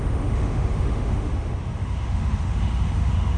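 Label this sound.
vehicle engine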